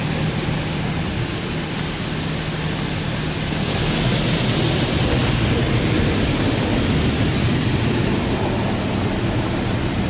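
Water jets from a Belanger Kondor KL2 touchless car wash's spray arm hitting the car's glass and body, heard from inside the car: a steady rushing hiss that grows louder and brighter about three and a half seconds in, over a low steady hum.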